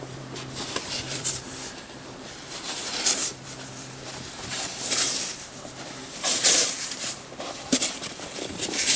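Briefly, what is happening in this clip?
A snow shovel scraping and scooping through deep snow in irregular strokes, with footsteps crunching in the snow.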